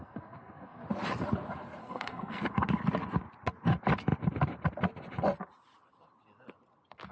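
Handling noise right on the camera's microphone: a dense run of knocks, clicks and rubbing as the camera is fitted to a mount on an RC car, stopping about five and a half seconds in.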